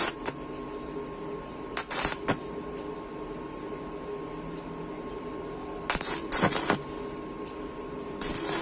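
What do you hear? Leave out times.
Stick (arc) welding 1.2 mm galvanized steel box tube with a welding rod.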